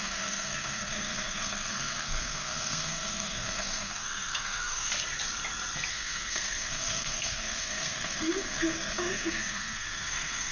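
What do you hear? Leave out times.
Bathroom sink faucet running steadily into the basin while a face is rinsed under it.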